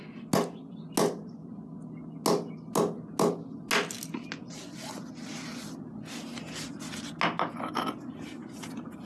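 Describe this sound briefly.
Hammer blows smashing wired earbuds on concrete: eight sharp strikes in quick succession.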